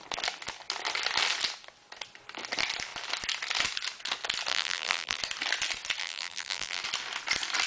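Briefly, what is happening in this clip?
Plastic wrapping crinkling and rustling as it is pulled off a hard drive by hand.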